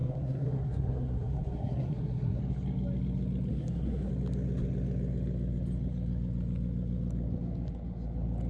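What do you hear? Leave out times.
A car engine idling steadily, a low even drone that holds its pitch throughout.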